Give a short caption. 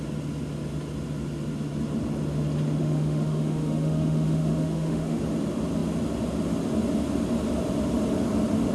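Boeing 737-700 jet engines heard from inside the cabin while taxiing: a steady low hum with a held tone.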